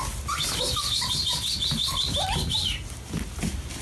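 Puppies whimpering and squeaking as they play, with a fast run of high-pitched squeaks lasting about two seconds and a few short yelps in between.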